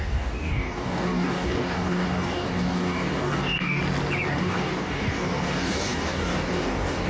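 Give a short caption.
Birds chirping outdoors, short high calls in scattered clusters, over a low steady rumble.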